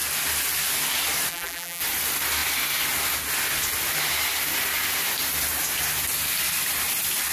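Water from a hand-held shower head spraying onto the fronds of potted areca palms, a steady hiss of water falling on leaves and into the pots as the plants are drenched.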